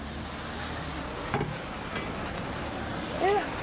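Steady hiss of rain, with a short voice sound about one and a half seconds in and a brief rising-and-falling vocal sound, the loudest moment, near the end.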